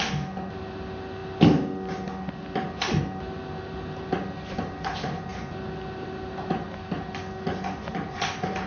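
Table tennis ball clicking off the paddles and the table during rallies, in quick irregular strokes, with two louder thumps, about a second in and near the end, over a steady hum.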